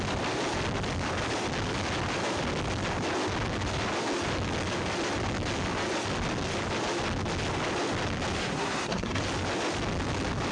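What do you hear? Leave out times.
A troupe of hand-held frame drums beaten hard and fast with sticks, in a continuous dense rhythm. It is loud enough to overload the microphone into a constant distorted wash.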